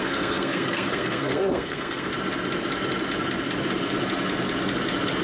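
Cylinder-honing machine running steadily, its stones turning inside a Harley-Davidson Sportster cylinder bore and rubbing it as the cylinder is stroked by hand to deglaze the bore. There is a brief louder sound about one and a half seconds in, and after it the sound drops a little as the cylinder comes off the mandrel to be checked.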